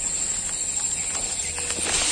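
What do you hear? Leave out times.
Steady high-pitched chorus of insects, crickets or similar, in grass and scrub.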